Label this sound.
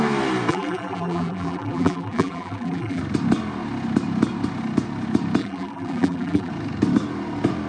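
dirt bike engine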